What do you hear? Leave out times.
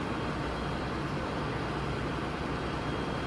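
Steady low rumble of idling heavy vehicle engines with street noise.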